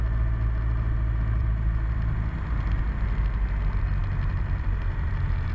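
Cessna 172's piston engine and propeller running at idle, a steady low drone heard from inside the cockpit.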